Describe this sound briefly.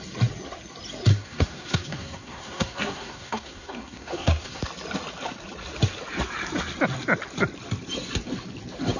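A dog swimming and paddling in a muddy pool, the water splashing and sloshing around it in many small, irregular splashes.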